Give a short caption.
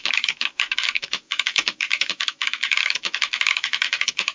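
Fast typing on a mechanical keyboard with stock Gazzew U4T 65g tactile switches, GMK Hennessey doubleshot ABS keycaps, an FR4 plate and an aluminium Tofu60 case.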